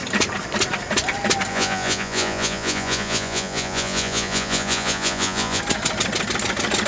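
Field Marshal 10HP single-cylinder diesel engine, hand-started and running with an even, rapid beat that grows slowly louder. Its fuel-injection timing has just been reset after an idler gear replacement, and it starts readily.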